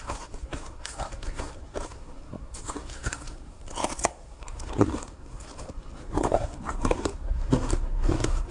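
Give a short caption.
A person crunching and chewing hard frozen ice in the mouth: dense, irregular crackling crunches.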